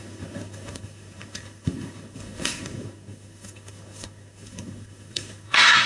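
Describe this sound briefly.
Bare feet shuffling and stepping on tatami mats in a quiet hall, with faint scattered ticks.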